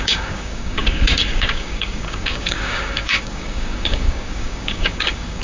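Typing on a computer keyboard: irregular keystrokes, with one louder key strike a little past halfway.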